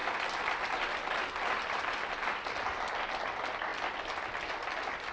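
Audience applauding, a steady wash of many hands clapping that eases off slightly near the end.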